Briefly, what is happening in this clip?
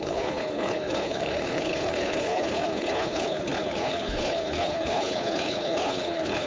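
Stihl 070 two-stroke chainsaw running at high revs while cutting a tree, its pitch rising and sagging again and again.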